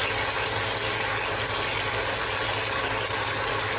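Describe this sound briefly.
Steady hum of an induction cooktop running, with a thick sauce simmering and sizzling in the pan as it reduces and thickens.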